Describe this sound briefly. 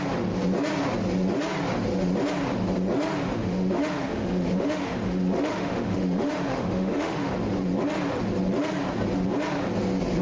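March 88B F3000 car's V8 racing engine running at a lumpy idle.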